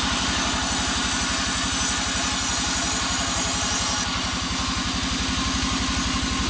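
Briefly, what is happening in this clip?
Sawmill band saw running steadily on its drive engine, with a low, even pulse and hum under the hiss of the blade ripping albasia (sengon) wood. The high hiss of the cut grows and fades a few times as the wood is fed through.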